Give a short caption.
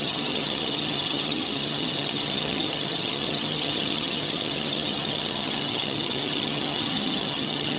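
Warco 280 metal lathe running steadily while turning a cast wheel rim.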